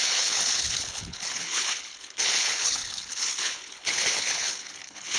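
Crumpled white packing paper rustling and crinkling loudly as a hand rummages through it and pulls it out of a cardboard box, in three long surges.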